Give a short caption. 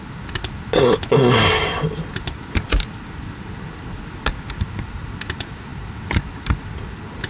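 Scattered, irregular clicks of a computer mouse and keyboard keys as polygons are clicked and selected with shift and control held.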